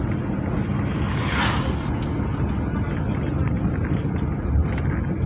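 Steady low rumble of a vehicle driving along a rough dirt road, heard from on board, with a brief rushing hiss about one and a half seconds in.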